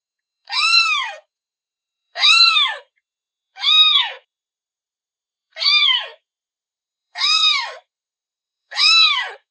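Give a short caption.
A newborn kitten, a day old, meowing over and over to call its mother.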